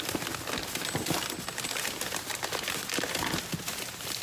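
Plastic toy packaging crinkling and rustling as it is handled, a dense run of small irregular crackles.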